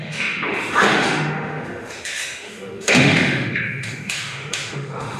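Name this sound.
thud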